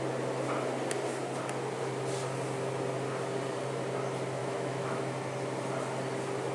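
Steady hum inside a Montgomery hydraulic elevator car during the ride, with a few faint clicks about one to two seconds in.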